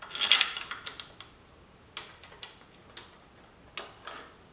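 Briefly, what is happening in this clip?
Small metal clinks and taps as breather bolts are fitted through an air-cleaner backing plate and started by hand.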